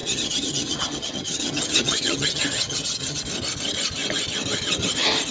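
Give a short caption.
Belt grinder putting the edge on a high-carbon steel kitchen knife, the blade held against the running belt with a whine that wavers in pitch.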